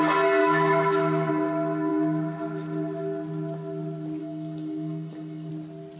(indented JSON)
{
  "title": "church bells, Salzburg, Austria - church bells",
  "date": "2012-11-13 12:19:00",
  "description": "firstly church bells from surrounding churches ring followed by the church bell of the dome",
  "latitude": "47.80",
  "longitude": "13.04",
  "altitude": "432",
  "timezone": "Europe/Vienna"
}